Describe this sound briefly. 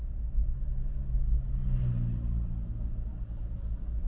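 Vehicle driving along a road, a steady low rumble of engine and road noise.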